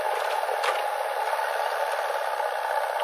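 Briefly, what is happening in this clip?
JCB 3DX backhoe loader's diesel engine running steadily while it works, loading soil.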